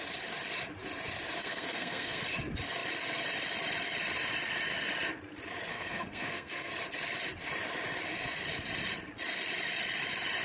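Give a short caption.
Wood turning on a wood lathe: a tool scraping against the spinning wood in a continuous hiss, broken by many brief pauses where the tool lifts off.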